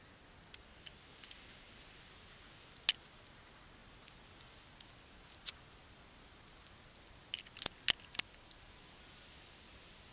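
A few faint, sharp clicks and ticks over a low hiss: a single louder click about two and a half seconds in and a quick run of four or five clicks near seven and a half seconds in.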